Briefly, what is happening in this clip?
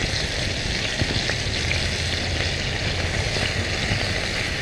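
Sausage slices sizzling in a frying pan over a campfire, being stirred and turned with a wooden spatula.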